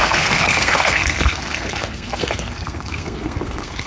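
Water streaming and dribbling off a handful of wet azolla (water fern) lifted out of the pond by hand, heaviest in the first second or two and then tapering off.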